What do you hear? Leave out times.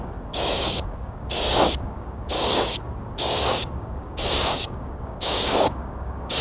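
Compressed-air spray gun with a gravity-feed cup spraying automotive primer in short trigger pulls.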